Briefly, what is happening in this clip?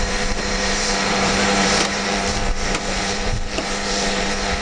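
Heavy diesel engine of a tow truck running steadily as it powers the winch cables on an overturned tractor-trailer, with a steady drone and a deep rumble under it.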